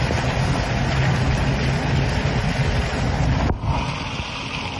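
Steady wind and rain noise over a low engine hum from a vehicle. A single sharp knock comes about three and a half seconds in, and the sound is thinner after it.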